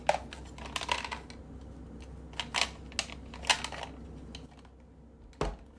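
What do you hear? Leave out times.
Light plastic clicks and knocks at irregular intervals as glue sticks and a glue gun shift about in a hard clear plastic organizer box.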